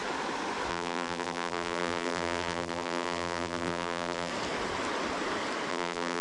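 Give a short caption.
Shallow, rocky stream running over stones in a riffle: a steady rush of water.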